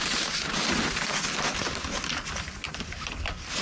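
Clothes and the portable dryer's fabric cover rustling as shirts on hangers are hung inside, with a few light clicks in the second half.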